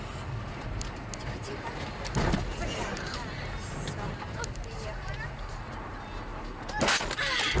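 Car interior road and engine noise on a snowy highway: a steady low rumble with faint ticks. A sudden loud bang comes about two and a half seconds in, and a louder crash of noise near the end as a cloud of snow swamps the windscreen.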